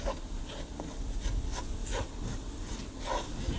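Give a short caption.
A roux being stirred in a pot, a spoon scraping across the bottom again and again in uneven strokes.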